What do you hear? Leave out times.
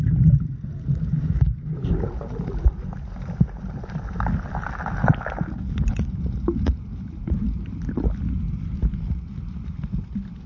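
Muffled underwater sound picked up by a camera below the surface.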